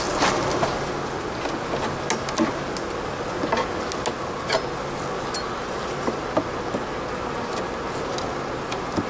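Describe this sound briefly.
Honeybees buzzing steadily in an opened hive box, with scattered sharp clicks and knocks of a metal hive tool prying wooden frames loose.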